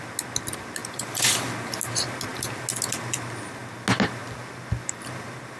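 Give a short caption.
Computer mouse and keyboard clicks: a scatter of faint light taps.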